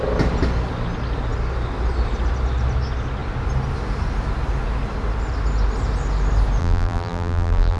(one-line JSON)
{"title": "all the mornings of the ... - mar 7 2013 thu", "date": "2013-03-07 08:08:00", "latitude": "46.56", "longitude": "15.65", "altitude": "285", "timezone": "Europe/Ljubljana"}